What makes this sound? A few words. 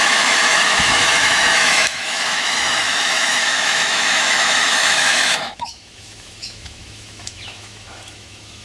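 gas torch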